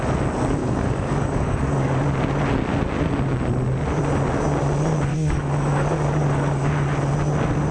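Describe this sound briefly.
Quadcopter's electric motors and propellers running close to the microphone: a steady buzzing hum whose pitch wavers slightly with throttle.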